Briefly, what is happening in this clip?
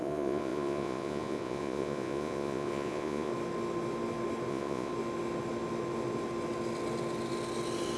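SuperMax 19-38 combo drum/brush sander with a wire brush head spinning up.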